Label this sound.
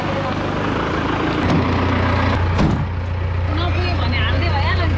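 vehicle engine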